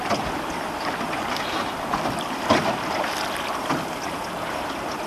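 River water lapping against a drift boat's hull, with wind on the microphone and a few light knocks and clicks now and then, the sharpest about two and a half seconds in.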